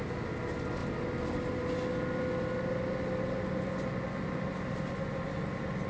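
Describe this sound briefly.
MAN NG 262 articulated bus's diesel engine and transmission running under way, heard from on board.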